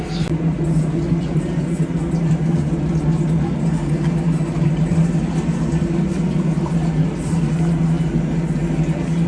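A steady low machine hum with a faint even hiss behind it, and a brief louder sound just at the start.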